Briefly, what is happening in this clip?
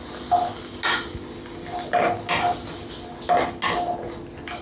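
Wooden spatula stirring coconut pieces frying in coconut oil in a non-stick pan: short scraping strokes against the pan over a light sizzle.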